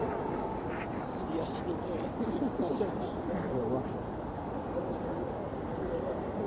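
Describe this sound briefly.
Players and coaches shouting and calling to each other across an open football pitch, over the steady hum of an almost empty stadium.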